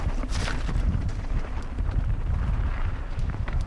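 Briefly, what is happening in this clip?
Wind buffeting the microphone of a camera riding on a mountain biker as they descend a dirt bike-park trail, a steady low rumble with a few brief knocks from the bike over the ground.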